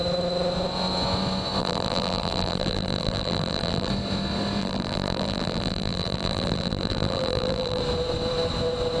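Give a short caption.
2017 Suzuki GSX-R1000R's inline-four engine running at a fairly steady cruise under wind rush.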